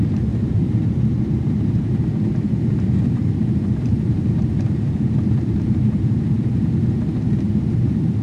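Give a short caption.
Steady cabin noise of a jet airliner in flight: an even, deep rumble of engines and rushing air, heard inside the cabin at a window seat.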